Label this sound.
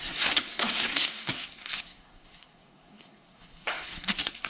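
footsteps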